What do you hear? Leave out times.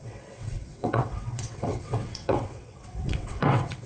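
Wooden rolling pin working dough on a rolling board, with a few irregular knocks and clacks.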